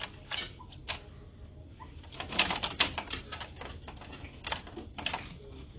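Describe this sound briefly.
Irregular light clicks and taps of plastic and wiring being handled inside an opened laser printer, as cables are pressed into their routing.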